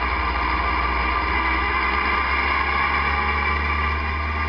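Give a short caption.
Motorcycle engine running while ridden along a town street, its pitch rising and falling with the throttle.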